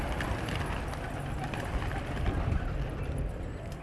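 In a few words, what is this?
pigeon wings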